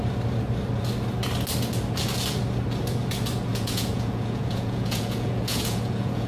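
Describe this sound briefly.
Irregular small clicks and ticks of stiff steel piano wire being twisted by hand into a leader, over a steady low hum.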